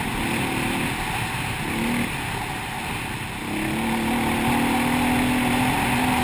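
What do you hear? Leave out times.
KTM 525 EXC single-cylinder four-stroke enduro motorcycle being ridden, its engine note repeatedly rising and falling as the throttle opens and closes and it changes gear.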